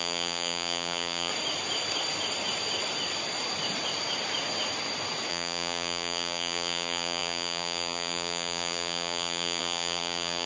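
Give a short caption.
Riverside forest ambience: a steady high insect drone over an even background hiss, with short runs of rapid chirping coming and going.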